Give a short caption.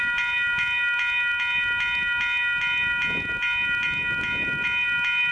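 Railroad grade-crossing warning bell ringing continuously in rapid, even strikes while the gates are down ahead of an approaching train, with low rumbling swells of wind on the microphone underneath.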